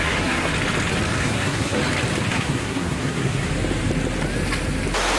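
Flash-flood torrent: a loud, steady rush of churning, debris-laden floodwater, changing in tone about four and a half seconds in.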